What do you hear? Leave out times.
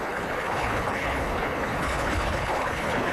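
Steady rush of river water flowing over a riffle.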